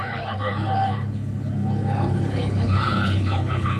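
A motor vehicle engine running steadily with a low, even hum, with people's voices over it.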